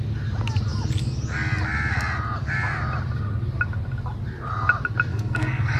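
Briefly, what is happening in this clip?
A crow cawing repeatedly, a run of short harsh calls, over a steady low hum.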